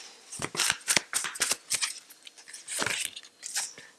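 Hands shuffling a deck of tarot/oracle cards: a run of quick, irregular card flicks and slides.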